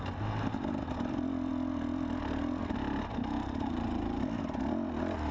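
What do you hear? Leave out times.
Husqvarna enduro motorcycle's engine revving up and down continuously as the bike is ridden over a rough, rocky dirt trail, with occasional knocks and clatter from the bike.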